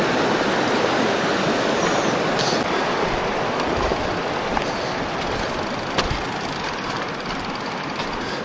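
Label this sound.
stream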